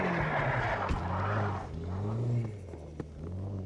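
Car engine revving up and down over and over as the car pulls away on a snowy road, with a rushing tyre noise in the first half. It fades as the car goes off into the distance.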